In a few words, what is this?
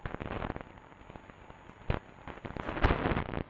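radio static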